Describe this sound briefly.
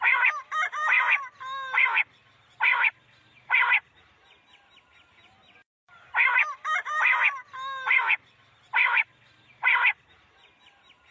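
Common quail calling, played as a repeating recorded lure call.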